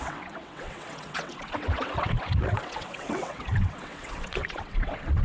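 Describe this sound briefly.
Water splashing and dripping around a canoe in irregular small ticks.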